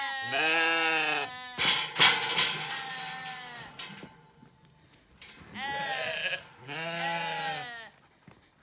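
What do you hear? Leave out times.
Zwartbles sheep bleating over and over, about ten long calls with short gaps between them. These are lambs calling for their freshly shorn ewe, which they do not recognise by look or smell.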